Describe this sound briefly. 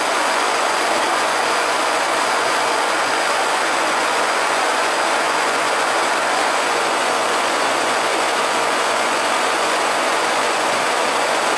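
Steady jet engine and rushing-air noise heard inside a fighter jet's cockpit in flight.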